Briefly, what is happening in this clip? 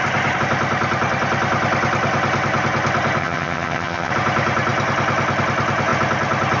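Outrigger boat's inboard engine running steadily under way, a loud, even stream of rapid firing pulses.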